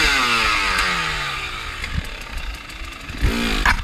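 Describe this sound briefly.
KTM enduro motorcycle engine revving up and down in two loud bursts.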